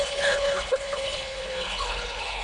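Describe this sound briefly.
Zip-line trolley pulley whining as it rolls along the cable.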